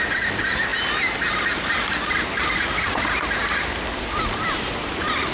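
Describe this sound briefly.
A steady chorus of wetland animal calls: rapid repeated high notes with scattered short chirps, over a low background rumble.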